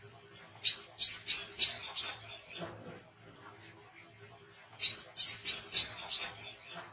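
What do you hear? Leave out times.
Brown-throated sunbird (wiceh) calling.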